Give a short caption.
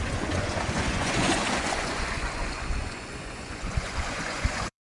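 Sea water surging up into and draining out of a hole in the shoreline lava rock, sloshing and gurgling.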